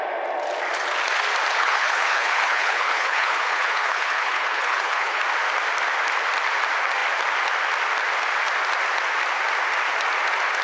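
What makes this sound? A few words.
applause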